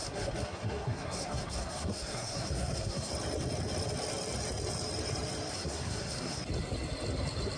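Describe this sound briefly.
Metal lathe running, turning a steel axle shaft and its flanged end with a cutting tool.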